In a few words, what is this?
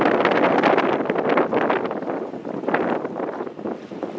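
wind noise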